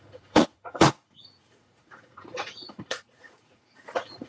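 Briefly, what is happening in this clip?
Plastic lid of a tub of paste being twisted and popped open.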